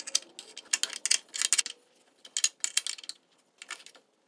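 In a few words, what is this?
sliding carriage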